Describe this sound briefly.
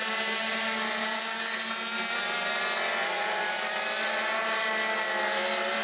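Several racing pocket bikes' small engines buzzing together, their pitches rising and falling as the riders brake and accelerate through the corners.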